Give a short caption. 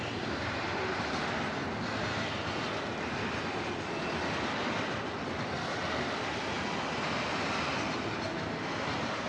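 Freight train of tank wagons rolling along narrow-gauge track: a steady, even rumble.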